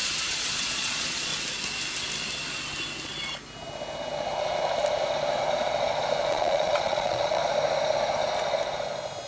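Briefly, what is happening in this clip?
An N gauge model of a JR East E231-1000 electric train running on its track, with a steady hiss of wheels and motor that slowly fades.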